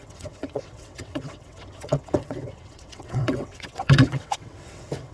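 Wooden spatula stirring a thick, chunky stew with cream in a cast-iron Dutch oven: soft wet scraping with scattered clicks and knocks against the pot, the loudest knock about four seconds in.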